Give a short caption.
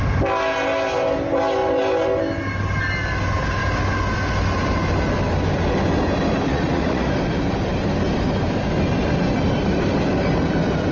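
Diesel-hauled freight train passing at speed.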